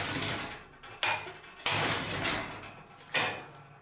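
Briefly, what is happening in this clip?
Hammer blows on wrought iron scrollwork, a dozen or so irregular ringing strikes, as a bent scroll is knocked back into line.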